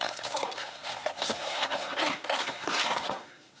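Cardboard box insert being handled as a plastic power adapter is worked out of its slot: a run of scraping, rustling and small knocks that dies away near the end.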